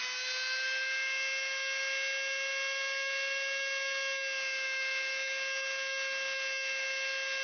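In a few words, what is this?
rotary tool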